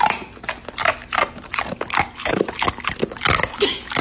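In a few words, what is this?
dog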